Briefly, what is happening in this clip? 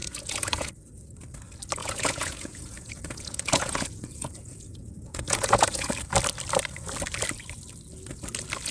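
Hands crushing chunks of dried mud in a tub of water.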